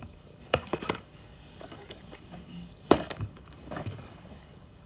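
A few sharp knocks and taps, the loudest about three seconds in, from handling in a small room.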